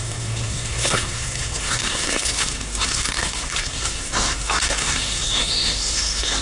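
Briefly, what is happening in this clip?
Wet mud squelching and splashing as an adult wild boar and its striped piglets root and wallow in a muddy forest wallow: scattered wet clicks and slops.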